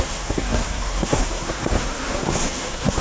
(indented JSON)
{
  "title": "Fuggerstraße, Augsburg, Deutschland - winter speaks königsplatz augsburg",
  "date": "2021-01-17 20:40:00",
  "description": "This recording is from Sunday evening, January 17, shortly before 9 p.m., the closing time of the lockdown crossing the Königsplatz in Augsburg in dense snowfall and about 5-10 cm of wet snow on the ground.",
  "latitude": "48.37",
  "longitude": "10.89",
  "altitude": "494",
  "timezone": "Europe/Berlin"
}